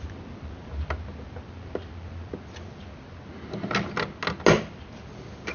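Handling of the motherboard's CPU socket as it is closed over the freshly seated processor: a few light clicks, then a cluster of metal-and-plastic clicks ending in one sharp snap a little before four and a half seconds in, and a few more clicks shortly after.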